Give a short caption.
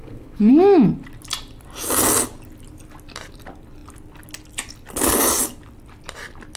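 Samyang fire noodles being slurped up by mouth from chopsticks.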